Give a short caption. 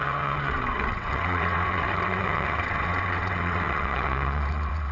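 250 cc sport motorcycle engine running under way, its pitch climbing and dropping several times as the rider accelerates and shifts gears. Wind rushes steadily across the bike-mounted microphone.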